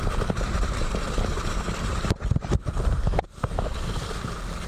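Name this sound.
water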